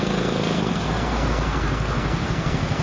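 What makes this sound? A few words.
scooter engine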